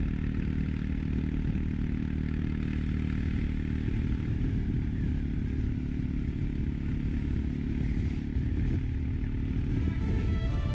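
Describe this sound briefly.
Yamaha XMAX scooter's single-cylinder Blue Core engine running steadily under way, mixed with wind and road noise.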